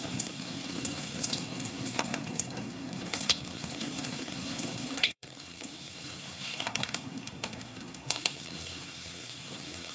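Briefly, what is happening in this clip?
A thin stream of water splashing and sizzling onto the face of a vibrating ultrasonic transducer disc, a flowing-water ultrasonic shower setup. A steady high-pitched whine sits over the water sound and comes and goes.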